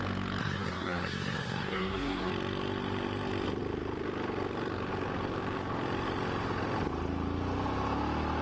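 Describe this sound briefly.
Single-cylinder 450 ATV engine running hard under load on a climb, close to the microphone.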